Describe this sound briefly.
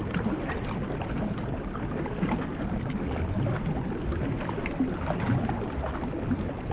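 Shallow river water running over rocks and stones: a faint, steady babble of small ripples and splashes.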